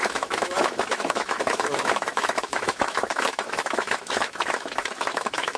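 A small crowd applauding: many hands clapping steadily throughout.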